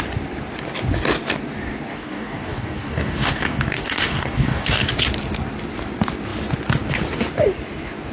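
Clear plastic packaging crinkling and crackling in the hands as a pack of novelty erasers is opened, with irregular sharp clicks and rustles.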